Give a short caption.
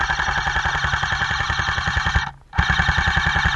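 Airsoft rifle firing two long full-auto bursts of rapid, even clicks.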